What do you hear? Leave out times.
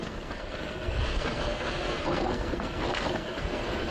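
Mountain bike descending a loose, rocky volcanic trail: tyres grinding over gravel and rock, with constant sharp knocks and rattles from the bike.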